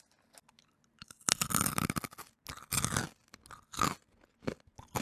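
A peanut being bitten and chewed right up against a microphone, ASMR-style. There is one loud crunch about one and a half seconds in, then several shorter chewing crunches.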